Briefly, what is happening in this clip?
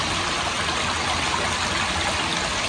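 Shallow creek rippling over flat rock ledges and gravel: a steady, even rush and trickle of water.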